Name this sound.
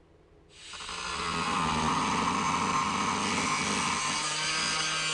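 angle grinder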